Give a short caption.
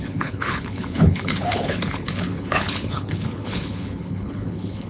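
Shiba Inu whining through its nose in short, very high squeaks, distressed because it is stuck up on a chair and can't get down.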